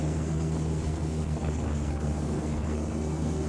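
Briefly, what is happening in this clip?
Airboat's engine and rear air propeller running at a steady cruise, a loud continuous drone.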